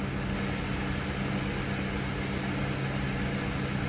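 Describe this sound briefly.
Steady low electrical hum over a faint even hiss, with no distinct sounds.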